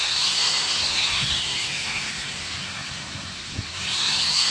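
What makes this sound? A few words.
power tool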